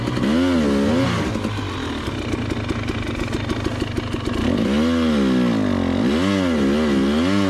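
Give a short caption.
KTM two-stroke enduro motorcycle engine running throughout, revved up and down again and again in short blips as the bike struggles with little or no forward movement on a steep trail climb.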